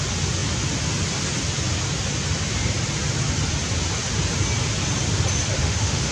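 Steady rushing noise with a heavy, fluctuating low rumble underneath, even throughout, with no distinct calls or knocks.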